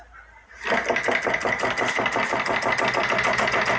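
Homemade tin-can Stirling engine starting after a hand spin of its flywheel: near silence, then about a second in it begins running with a rapid, even clatter of its can-and-wire crank and linkage. It has only just caught and is still warming up and gathering speed.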